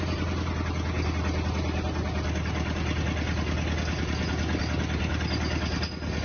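Outrigger fishing boat's engine running steadily at sea, a constant low hum with no change in pitch.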